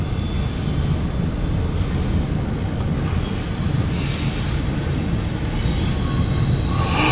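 Double-stack intermodal freight cars rolling past: a steady low rumble of wheels on rail, with a high, steady wheel squeal setting in about five and a half seconds in.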